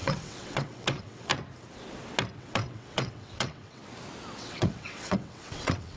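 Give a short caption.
Rubber mallet knocking on a teak bench's broken top back rail, tapping the split rail back into line.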